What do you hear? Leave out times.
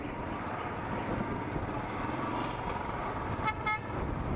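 Motorcycle running along a city road, its engine and the wind on the microphone growing louder as it picks up speed.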